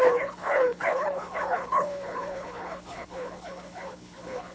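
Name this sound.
dogs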